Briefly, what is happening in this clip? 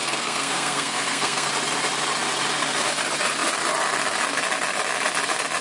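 Sea salt colour sorting machine running.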